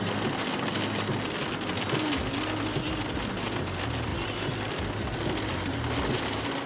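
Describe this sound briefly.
Rain pattering on the windshield and roof of a moving car, a dense hiss of drops over the low rumble of the car on the wet road.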